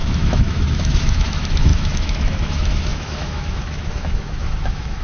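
Radial piston engines of WWII propeller aircraft: a replica Aichi D3A 'Val' taxiing close by while a four-engine B-24 Liberator bomber makes its takeoff roll at full power. A steady low drone that eases a little past the middle.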